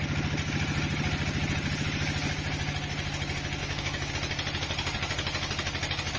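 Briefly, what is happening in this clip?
Large band sawmill running steadily as its blade rips lengthwise through a dry teak log: a loud, even machine drone with a steady low hum.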